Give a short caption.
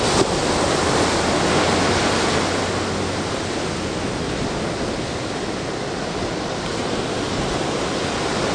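Ocean waves breaking and washing in the shorebreak, a steady roar of surf that swells with each wave, with wind buffeting the microphone.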